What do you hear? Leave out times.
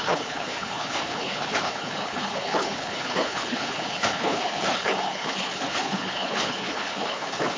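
Passenger coaches of an intercity train rolling slowly past close by: a steady rolling rumble and hiss from the wheels on the rails, broken by frequent sharp clacks as the wheels cross rail joints.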